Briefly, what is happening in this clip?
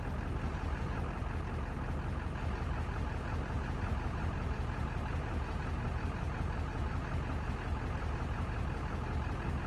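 2001 GMC Sierra's 6.6-litre Duramax V8 turbo-diesel idling steadily, running on its newly replaced injectors.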